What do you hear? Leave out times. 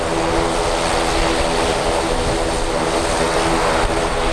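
ATR 42-500 turboprop's two Pratt & Whitney Canada PW127 engines running with their six-blade propellers turning: a steady drone of several even tones over a low rumble, as the airliner moves slowly on the ground.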